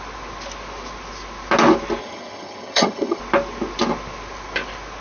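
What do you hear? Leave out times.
Hard plastic clicks and snaps from a Synology DS220+ drive tray as its clip-on side rail is worked off by hand.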